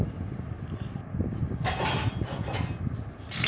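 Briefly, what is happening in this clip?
Mustard oil heating in a kadai: a low rumbling hiss.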